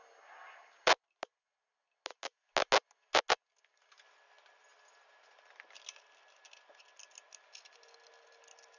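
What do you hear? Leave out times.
Scattered metal clanks and knocks as the drilling machine is set up.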